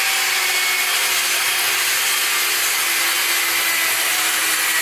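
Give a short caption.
A cheap table saw with a new ripping blade ripping a long plank of dense black locust: a steady motor whine over the hiss of the cut. The pitch sags slowly under the load.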